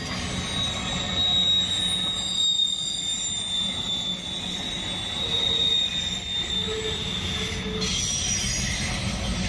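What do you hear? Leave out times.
Double-stack intermodal freight train rolling past: a steady rumble from its well cars, with high-pitched steel wheel squeals that drift in pitch and come and go.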